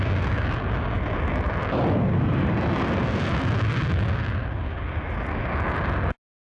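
Fighter jet engine on afterburner during its takeoff roll: a loud, steady, rumbling roar that cuts off abruptly about six seconds in.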